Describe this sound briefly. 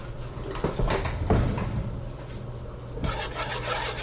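A utensil stirring sugar into thick tomato sauce in a saucepan, scraping and rubbing against the pot in irregular strokes.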